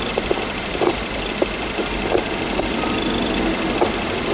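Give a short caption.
Rooting needle being pushed repeatedly into a reborn doll's vinyl eyelid to set mohair eyelashes, giving about seven faint, irregular clicks over a faint room hiss.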